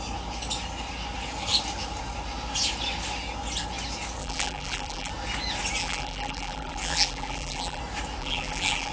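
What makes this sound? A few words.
bird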